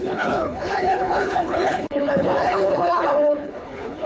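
A crowd of many voices chanting together in a repeated phrase. It breaks off for an instant about halfway through and then goes on.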